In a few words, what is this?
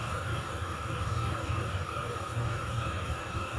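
excavator engine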